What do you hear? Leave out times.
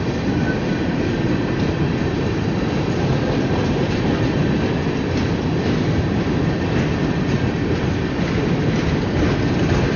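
Freight train of coal cars rolling past: a steady rumble of steel wheels on rail with the clicking of wheels over rail joints.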